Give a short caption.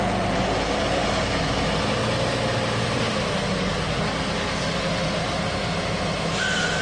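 Heavy diesel engine of a Claas Xerion 4200 tractor running steadily under load while pulling a cultivator through the field.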